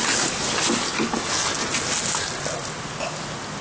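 Rustling and handling noise with scattered light clicks and taps, busiest in the first couple of seconds, then dying down to a faint hiss.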